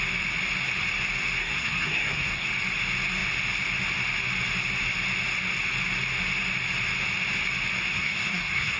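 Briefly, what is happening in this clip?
Cessna 182's piston engine and propeller running at steady cruise power in flight, an unbroken loud drone that does not change in pitch or level.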